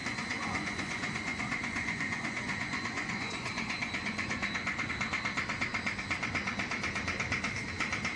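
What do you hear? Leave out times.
Snack-processing machinery running steadily.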